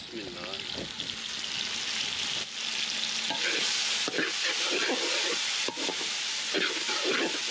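Tomato, onion and green-chilli masala frying in ghee in an aluminium karahi, sizzling steadily as a perforated metal spoon stirs in the freshly added spices. The spoon scrapes the pan and knocks against it a few times.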